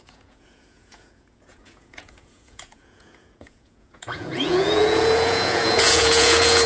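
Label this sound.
vacuum cleaner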